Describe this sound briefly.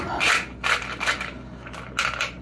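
A person eating cup noodles.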